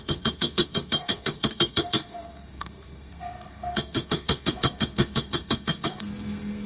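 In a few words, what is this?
ratchet wrench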